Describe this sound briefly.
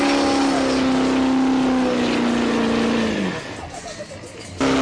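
Diesel Chevrolet Silverado pickup's engine revving up and held at high revs with its tyres spinning on the pavement in a burnout; the engine is running away.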